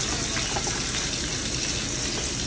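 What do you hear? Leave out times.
Iguana meat frying in hot oil: a steady sizzle with an occasional sharp pop.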